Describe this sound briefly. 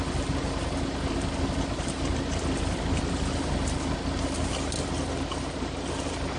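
A car's engine running steadily, a low hum heard inside the cabin, with faint wet chewing and mouth clicks now and then.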